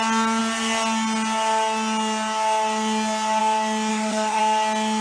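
Electric palm sander running at a steady speed with a constant motor hum, its pad rubbing 320-grit paper over a bare wooden drum shell.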